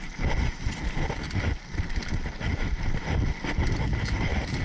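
Mountain bike rolling over a dirt trail, with irregular rattles and knocks from the bike over rough ground and low wind rumble on the microphone.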